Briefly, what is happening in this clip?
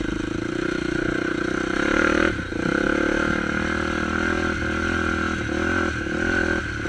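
A dirt bike engine under way, heard from the bike itself.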